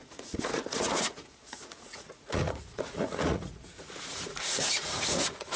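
Cardboard packaging handled and slid apart: an inner box pulled out of its printed cardboard sleeve, with rubbing and scraping of card, a couple of knocks about two and three seconds in, and a long sliding scrape near the end.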